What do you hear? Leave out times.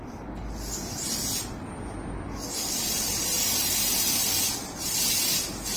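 Compressed air hissing from the underfloor air equipment of a stopped Meitetsu electric commuter train. It comes in bursts.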